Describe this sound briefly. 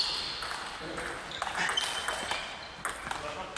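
Plastic table tennis balls clicking off table tops and paddles at an uneven pace, many hits leaving a short high ping that rings on in a large sports hall.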